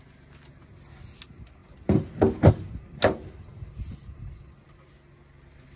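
EV rapid-charger connector being pushed into its holster on the charging post: three quick clunks about two seconds in, then one more a little after three seconds.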